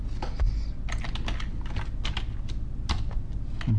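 Typing on a computer keyboard: irregular keystroke clicks as a short command is typed and entered, with one low thump about half a second in.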